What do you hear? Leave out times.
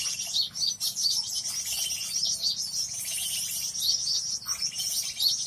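Bird-lure recording of small songbirds.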